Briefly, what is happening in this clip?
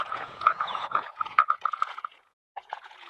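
A hooked trout being reeled in.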